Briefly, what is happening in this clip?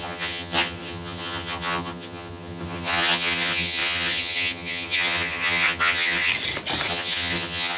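Aerosol spray-paint can spraying in many short hissing bursts.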